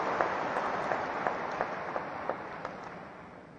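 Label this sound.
audience applause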